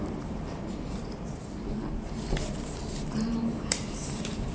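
A small paper slip rustling and crinkling as it is handled and unfolded, with a sharp click a little before the end and a brief hum of a child's voice shortly before it.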